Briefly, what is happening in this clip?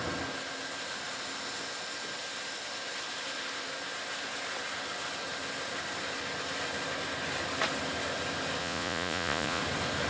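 Amtrak GE Genesis diesel locomotive idling at a station stop: a steady, loud diesel drone with a strong low hum and a few steady whining tones.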